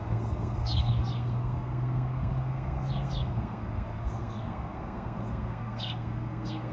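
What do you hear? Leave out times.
Small birds chirping in short, scattered calls over a steady low hum and a soft hiss.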